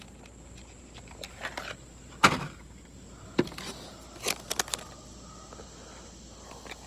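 Scattered light clicks and rustles of plastic tackle packaging being handled.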